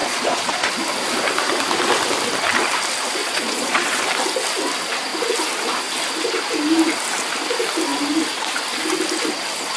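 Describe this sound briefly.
A dove cooing.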